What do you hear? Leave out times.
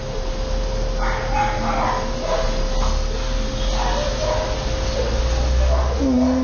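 A dog barking off and on, with voices in the background and a steady hum underneath.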